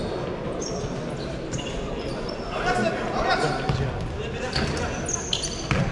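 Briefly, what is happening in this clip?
Futsal game in an echoing sports hall: repeated knocks of the ball being kicked and bouncing on the hard court, mixed with indistinct shouts from players and chatter from spectators.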